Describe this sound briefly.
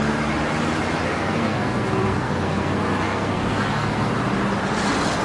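Street traffic passing close by: cars and a van driving past.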